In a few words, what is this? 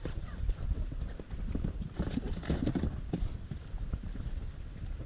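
gear handling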